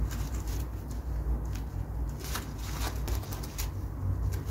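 Rusty pliers worked in gloved hands: irregular dry clicks and scrapes from the metal jaws and pivot, with the rub of the gloves, over a low steady hum.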